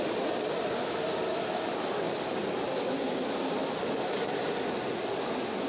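Steady, echoing din of an indoor pool hall: the continuous splashing of many swimmers, with no single event standing out.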